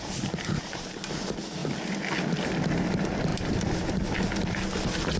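Mountain bike riding down a dirt forest trail: tyres rolling over the ground with a steady rush, and frequent knocks and rattles from the bike as it runs over bumps.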